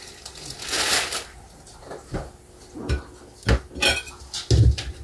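Kitchen handling sounds: a brief rustle about half a second in, then a couple of sharp clicks and a dull knock near the end.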